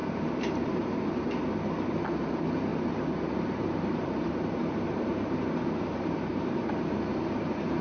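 Steady low machine rumble with a faint hum. A few faint clicks as a banana is bitten with the teeth.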